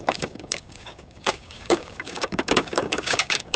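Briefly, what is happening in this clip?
Metal parts of a scrap microwave oven clinking, knocking and scraping as it is dismantled by hand and its transformer and magnetron are pulled out.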